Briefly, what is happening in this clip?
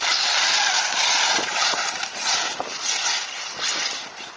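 1/8-scale RC buggies, a Team Associated RC8B converted to a brushless electric motor among them, running on a dirt track. The motors whine high, rising and falling with the throttle, with tyres scrabbling and scraping over loose dirt.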